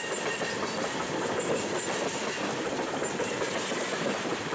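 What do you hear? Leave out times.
Freight cars (covered hoppers, tank cars and autoracks) rolling past at speed: a steady noise of steel wheels running on the rails, with faint high squeals here and there.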